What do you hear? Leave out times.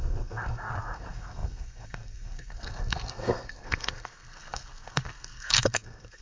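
Muffled underwater noise on a diver's camera: a steady low rumble of moving water with scattered clicks and knocks.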